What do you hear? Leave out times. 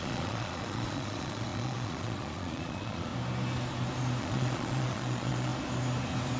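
Liebherr R 976 crawler excavator's diesel engine and hydraulics working steadily as it digs and loads a dump truck, with a thin high whine over the engine note.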